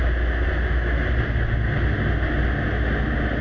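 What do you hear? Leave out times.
Steady, loud background noise of a heavily amplified recording: an even hiss with a low rumble and hum underneath, unchanging throughout.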